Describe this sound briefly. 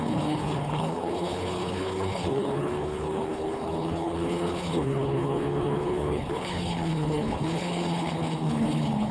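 Single-cylinder four-stroke pit bike engine at racing speed, heard from onboard. The revs climb and drop again and again as the rider changes gear, brakes for corners and accelerates out.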